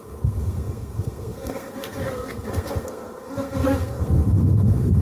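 Honeybees buzzing over an open hive full of frames. A single sharp click comes about four seconds in, and a low rumble builds near the end.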